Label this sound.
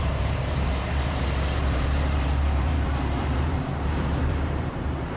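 truck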